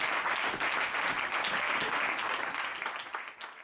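Audience applauding, a dense patter of many hands clapping that fades away over the last second.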